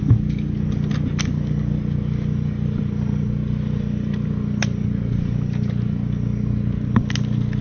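An engine running steadily at a low idle, with a sharp knock just after the start and another near the end.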